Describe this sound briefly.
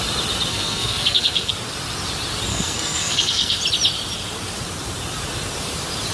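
A mix of animal and bird calls.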